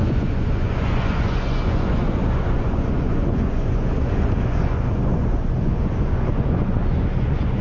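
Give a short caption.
Wind buffeting the microphone of a GoPro on a moving scooter, a steady low rumble with road and traffic noise underneath.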